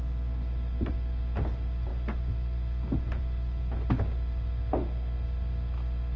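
Steady low electrical hum from an idle guitar amplifier, with about half a dozen light knocks and footsteps on a wooden floor, the loudest about four and a half seconds in.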